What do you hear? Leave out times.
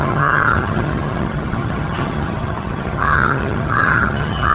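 Crow cawing: two harsh caws.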